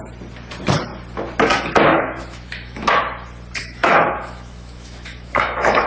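Irregular hard knocks and clicks, about eight in all, some ringing briefly: a plywood-and-glass contact print frame being lifted out of a UV exposure box and its clamps undone.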